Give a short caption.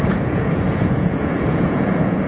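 R42 subway train accelerating out of a station, heard from inside the lead car.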